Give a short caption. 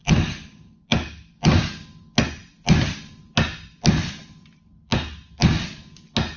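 Hammer blows on a driveshaft yoke, working a U-joint's bearing caps.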